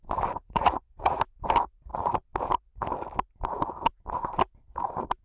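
Handling noise from unscrewing the IK iRig Mic HD's metal mesh grille head by hand, picked up by the microphone's own capsule: a run of loud scraping rubs, about two a second.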